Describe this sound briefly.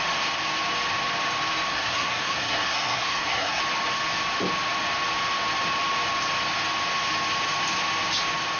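Steady hiss carrying one constant high-pitched tone that holds at the same pitch throughout.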